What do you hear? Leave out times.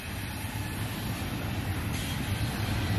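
Double-stack intermodal well cars of a freight train rolling past, making a steady loud rumble and rattle of steel wheels on the rails.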